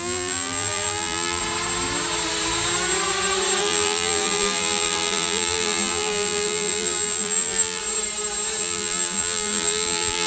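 Homemade 250-class quadcopter's four DYS 1806 2300KV brushless motors spinning up after arming, the whine rising in pitch over the first few seconds as the throttle comes up, then holding with small wavering shifts as it lifts off and hovers low. A steady high whistle sits over the motor sound, and the propellers are chipped along their leading edges.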